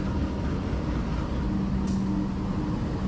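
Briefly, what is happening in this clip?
Train noise.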